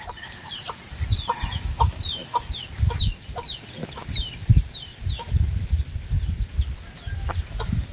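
Chicken chicks peeping: a steady run of short, high, falling peeps, several a second, over irregular low thuds.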